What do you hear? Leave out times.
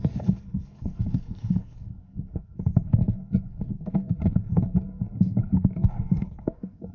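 Close, irregular rustling and crackling of dry leaf litter and foliage, with handling knocks, as someone crouches and shifts position in the undergrowth.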